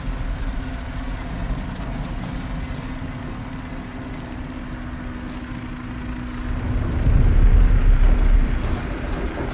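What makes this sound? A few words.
drone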